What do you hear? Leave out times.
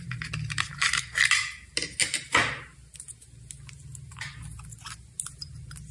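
Slime being squished and stretched by hand, with irregular sticky pops and crackles and a few sharper pops in between.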